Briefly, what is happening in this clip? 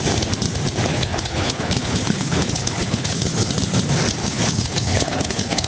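Aerial fireworks in a dense, continuous barrage: an unbroken rapid clatter of bangs and crackles with no pause.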